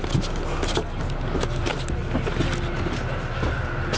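A bus engine running, heard from inside a double-decker bus, a steady low rumble with frequent light clicks and knocks on top of it.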